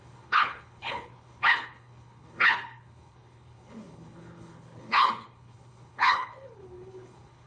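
Australian Shepherd puppy barking: six short, high yappy barks in two runs with a pause between, the last one trailing off into a short falling whine.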